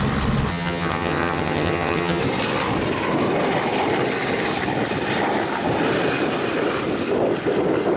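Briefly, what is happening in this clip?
A helicopter running loud and steady overhead, its drone slowly shifting in pitch as it moves.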